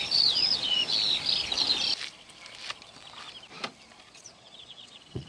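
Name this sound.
birds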